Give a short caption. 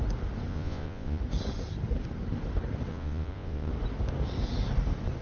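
Wind buffeting the microphone: a heavy, gusting low rumble.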